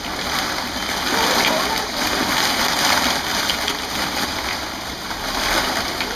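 Hollow plastic ball-pit balls shifting and clattering against each other in a steady rustle as a child squirms on her back through them.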